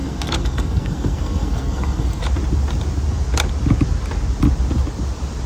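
A few light metallic clicks and taps as a washer and nut are fitted by hand over the cable ring lugs on a battery's positive terminal stud, over a steady low rumble.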